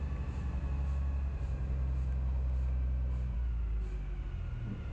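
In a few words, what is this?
truck engine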